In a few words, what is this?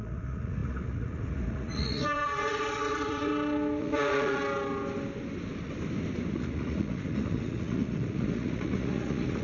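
freight train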